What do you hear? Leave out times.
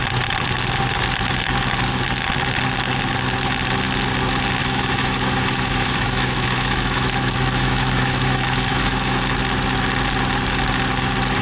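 Motor scooter engine running steadily at road speed, with a constant hum.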